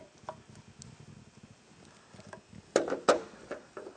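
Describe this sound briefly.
Scattered small metal clicks and taps of circlip pliers and a thin pick working against an aluminium brake master cylinder body.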